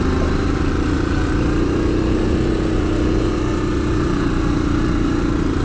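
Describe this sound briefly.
ATV engine running steadily at trail-riding speed, its pitch rising and falling a little with the throttle.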